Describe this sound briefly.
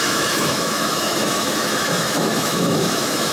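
Steady hiss from a rice cooker of heated water, with a few faint knocks as broccoli pieces are put into it.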